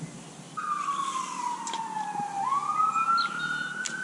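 Baitcasting reel whining as line is cranked in against a small bass; the pitch slides down, jumps back up and rises as the cranking speeds up again. A single sharp click near the end.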